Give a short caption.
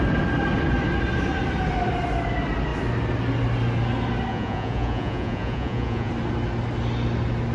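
Seoul Subway Line 5 electric train braking to a stop.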